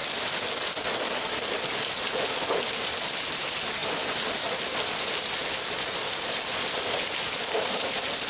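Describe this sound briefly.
Hail and heavy rain pelting a shingled roof and a gutter downspout: a dense, steady cacophony of small hailstones clattering and bouncing, mixed with the hiss of the rain.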